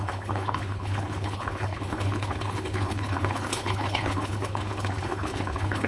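Thin coconut-milk broth boiling in a wok, bubbling and popping, with light taps and scrapes of a metal spatula and a silicone spatula against the pan as a whole chicken is turned over in it. A steady low hum runs underneath.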